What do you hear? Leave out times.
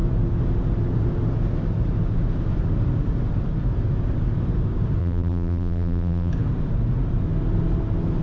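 Inside the cabin of a BMW X2 xDrive20i at high Autobahn speed.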